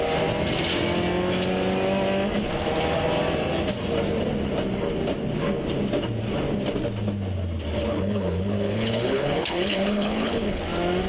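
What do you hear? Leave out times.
Rally-prepared Subaru Impreza STI's turbocharged flat-four engine driven hard, heard from inside the cabin. The engine pitch climbs through each gear and falls at every upshift, and late on it drops deeply under braking and downshifting before rising again.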